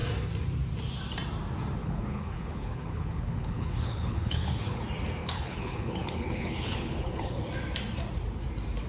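Someone eating rice noodles with chopsticks: noodles sucked in and chewed, with scattered light clicks of chopsticks against the bowl and tray, over a low steady hum.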